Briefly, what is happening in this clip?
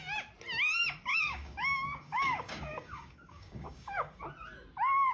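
Newborn German Shorthaired Pointer puppy crying.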